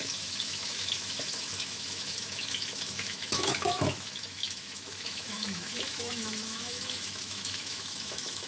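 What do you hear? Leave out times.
Shrimp frying in hot oil with garlic and ginger in a nonstick frying pan.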